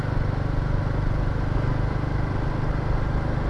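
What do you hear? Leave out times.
Motor scooter on the move in city traffic: a steady low rumble of engine, road and air noise.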